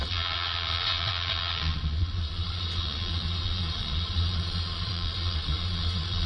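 Model steam locomotive sound from a Broadway Limited HO-scale K4s, played through the Rolling Thunder subwoofer system: a steady, very deep rumble, with a hiss of steam from about half a second in that lasts over a second, and a louder burst near the end.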